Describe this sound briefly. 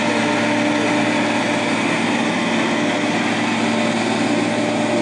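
An engine running steadily at an even speed, a constant hum with a few held tones.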